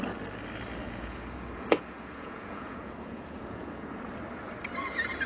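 Steady low hum of a car's engine and road noise, heard from inside the moving car. A single sharp click comes about one and a half seconds in.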